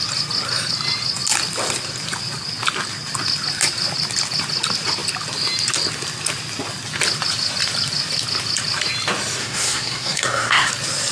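Eating sounds: scattered sharp crunches and clicks from chewing and handling grilled pork ears and intestines wrapped in lettuce. Behind them an insect keeps up a high pulsing trill that stops and starts again a few times.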